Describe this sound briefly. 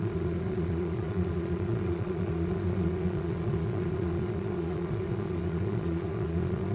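Steady machine hum with two constant low tones over a low rumble, unchanging throughout.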